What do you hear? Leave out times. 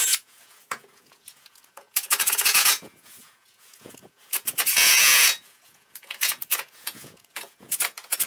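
Cordless drill running in a dozen or so short bursts with pauses between, drilling pilot holes and driving screws through a chipboard fence board clamped to another.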